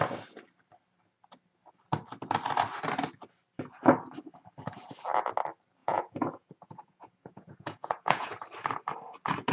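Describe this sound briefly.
Small cardboard shipping box being torn open by hand: tape and cardboard tearing, scraping and crinkling in irregular bursts with short pauses.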